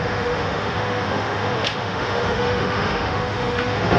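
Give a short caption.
Caterpillar 374F excavator's diesel engine running under load with a steady whine, amid the crunching and cracking of demolition debris, with a few sharp knocks.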